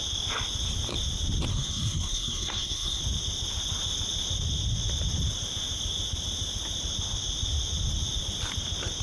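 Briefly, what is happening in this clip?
Night insects chirring in a steady, high, unbroken drone, over low rustling of footsteps and gear as someone moves through the woods.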